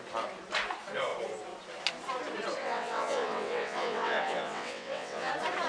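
Background chatter of several people talking in a large room, with two sharp clicks, one just under a second in and the other about two seconds in.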